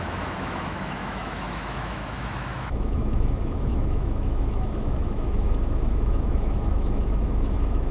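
Car driving, heard from inside the cabin: steady road and engine noise, at first mostly hiss. About two and a half seconds in it switches abruptly to a louder, deep rumble, which cuts off near the end.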